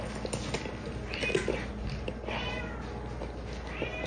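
A cat meowing softly, three short rising-and-falling calls about a second apart, with one sharp click near the first call.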